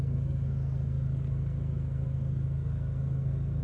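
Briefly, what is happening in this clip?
BMW 220i's 2.0-litre turbocharged four-cylinder idling through an aftermarket 240i-style exhaust.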